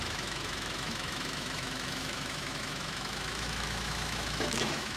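Tractor engine running steadily while working its front loader, its low hum getting heavier about three and a half seconds in. A short, sharp noise cuts in near the end.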